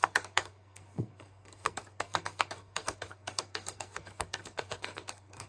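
Tarot cards being shuffled by hand: a quick, uneven run of light card clicks and slaps, several a second.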